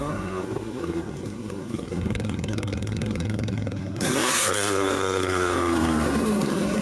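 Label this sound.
car exhaust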